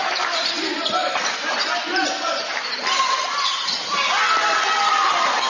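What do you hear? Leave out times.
Basketball being dribbled on a gym floor during live play, with players and spectators calling out over the game.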